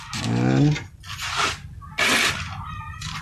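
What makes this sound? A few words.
shovel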